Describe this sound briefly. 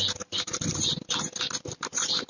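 Irregular scratching and rubbing, with many small clicks, as a folded strip of abrasive paper is worked against the metal bulb-socket holes of a Suzuki Mehran instrument-cluster circuit board.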